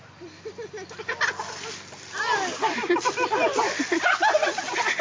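Ice water splashing down from a tipped bucket over two people. Voices yell and laugh from about two seconds in, growing louder toward the end.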